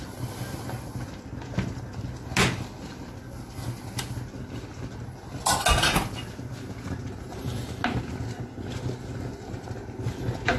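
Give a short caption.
Kitchen clatter: a few sharp knocks of utensils against pots and pans.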